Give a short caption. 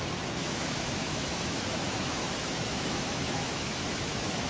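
A tall waterfall at full flow plunging into a pool: a steady, unbroken rush of falling water.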